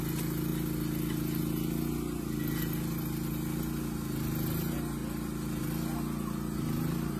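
Komatsu PC01 micro excavator's small engine running steadily while the machine tracks along, its pitch shifting slightly a few times.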